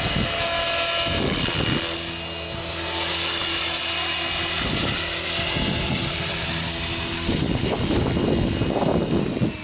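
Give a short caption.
Electric RC helicopter (Gaui X5, Scorpion 4020 brushless motor) in flight: a steady high motor whine over the hum of the rotors, with uneven swells as it manoeuvres.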